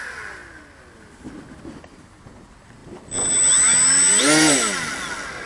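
Electric motor and propeller of an FMS Super EZ RC trainer plane, heard from the plane's onboard camera. A fainter whine drops in pitch in the first second; about three seconds in the motor is throttled up sharply, its whine climbing to a peak and then falling back as it winds down.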